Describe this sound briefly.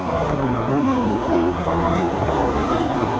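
Dirt bike engine revving hard and falling back again and again, its pitch climbing and dropping with each burst of throttle and gear change as the bike is ridden around a motocross track.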